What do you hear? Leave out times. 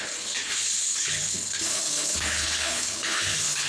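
Egg, diced tomato and rice stir-frying in rapeseed oil in a large wok.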